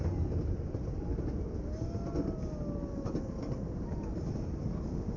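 Ride-on miniature railway cars rolling along the track with a steady rumble and rapid clickety-clack from the wheels. About one and a half seconds in, a thin, slightly falling wheel squeal sounds for a second or two.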